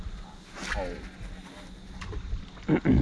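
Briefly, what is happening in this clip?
A man clearing his throat.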